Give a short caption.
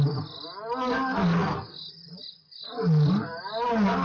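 Male lions roaring in a full bout: a few long, deep roars first.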